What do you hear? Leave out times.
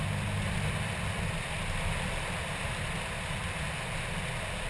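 Car driving on tarmac, heard through a camera mounted on its hood: a steady low rumble of engine and wind with a fainter hiss of road and air noise above it.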